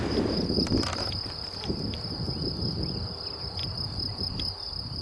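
A steady, high-pitched insect trill, like crickets, over low wind rumble on the microphone that gets louder near the end.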